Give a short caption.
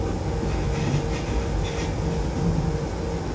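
Moscow monorail train heard from inside the car as it slows along a station platform.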